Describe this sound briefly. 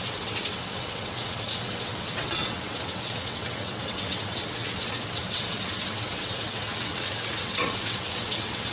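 Schnitzels frying in a pan of clarified butter with a steady sizzle, and a few short clinks of a utensil against the pan as they are turned.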